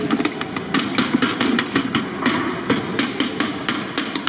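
Rapid, irregular sharp knocks and clatter, several a second, over a low steady background noise.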